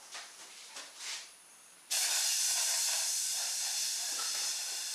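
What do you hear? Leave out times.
Air rushing out of a balloon through the bent drinking-straw jets of a homemade balloon-powered helicopter.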